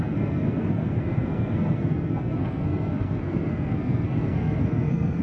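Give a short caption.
Cabin noise inside a Boeing 737-800 on approach, heard from a seat over the wing: the CFM56-7B turbofans and airflow make a loud, steady rushing drone.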